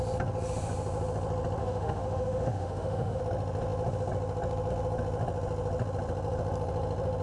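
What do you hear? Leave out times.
Motorcycle engine with a straight-pipe exhaust idling steadily.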